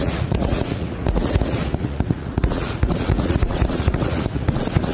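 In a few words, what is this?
firework battery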